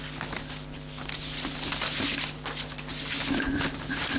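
Sheets of paper rustling and crackling as they are handled, with a steady low hum underneath.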